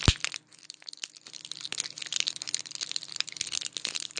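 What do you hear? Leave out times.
Gum packaging being crinkled and crushed by hand: dense, continuous crackling of foil and plastic wrappers.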